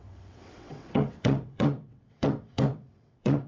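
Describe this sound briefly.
Small hammer tapping metal tuner escutcheons into the drilled tuner holes of a wooden guitar headstock.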